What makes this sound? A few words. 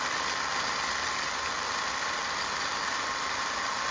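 electric drill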